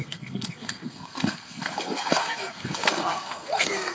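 Dog splashing about in a muddy puddle: repeated wet slaps and splatters of mud and water.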